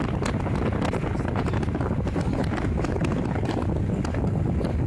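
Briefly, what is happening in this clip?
Wind rushing and buffeting on the microphone at the open side window of a moving car, with crackling hits, over the steady rumble of the car on the road.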